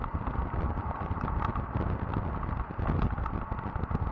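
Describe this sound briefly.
Fat-tire e-bike riding over a gravel trail: tyre rumble and a scatter of gravel clicks and rattles, with a steady whine.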